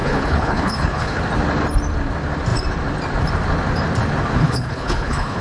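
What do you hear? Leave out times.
Scania R580 truck's V8 diesel engine running steadily at low speed, heard from the cab, with continuous road and traffic noise.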